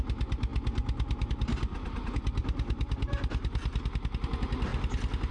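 Eicher 241 tractor's single-cylinder diesel engine working under load as it pulls a disc harrow, its exhaust giving a rapid, even chug.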